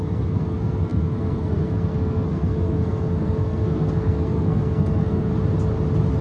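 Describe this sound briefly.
Steady cabin noise of an Embraer ERJ-170 airliner in flight: the rush of air and the drone of its GE CF34-8E turbofans. A constant mid-pitched hum runs through it.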